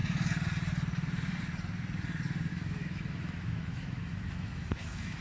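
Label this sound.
motorcycle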